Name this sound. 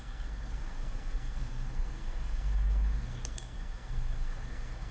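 computer mouse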